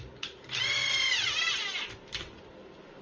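Small cordless power screwdriver driving a screw into the RC car's chassis: a short run of motor whine, then a louder run of about a second and a half that drops in pitch as it winds down, with a click after each.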